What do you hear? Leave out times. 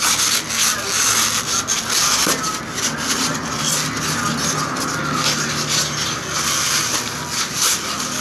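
Thermocol (expanded polystyrene foam) sheet being handled and pressed by fingers: a continuous rubbing and crackling of the foam, with many small sharp snaps scattered through it.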